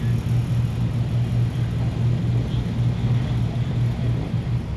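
Steady low engine drone, a deep unbroken hum that holds its pitch throughout.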